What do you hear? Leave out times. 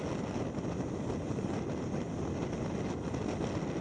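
Steady rush of wind and tyre noise from a car driving along a paved road, picked up by a camera mounted on the outside of the car.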